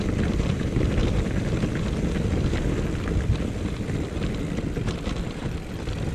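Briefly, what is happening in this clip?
Mountain bike descending a leaf-covered stony trail: a steady rumble of tyres on stones and leaves with rattling and occasional sharp clicks from the bike.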